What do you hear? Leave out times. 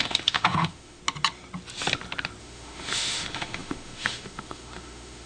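Clusters of small clicks and taps, with two short rustles, from a liner brush being worked in paint on a palette sheet and a hand moving over paper.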